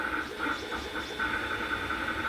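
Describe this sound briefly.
Desktop FDM 3D printers running one after another, each with its own stepper-motor whine and fan noise. First an Ultimaker 3 with a steady hum and a regular pulse.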